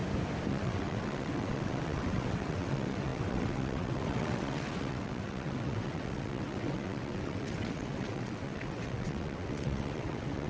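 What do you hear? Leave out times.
Ocean surf washing and foaming over a flat rock shelf between boulders: a steady rush of water that swells louder now and then as waves surge in.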